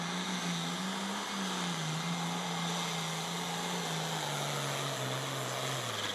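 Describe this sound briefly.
Light Limited Pro Stock pulling tractor's turbocharged diesel engine at full throttle on a pull.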